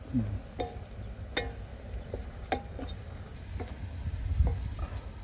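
A spatula stirring in a metal cooking pot set over a wood fire, knocking against the pot with a handful of sharp, irregular clicks.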